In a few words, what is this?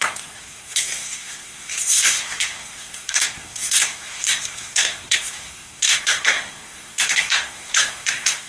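pen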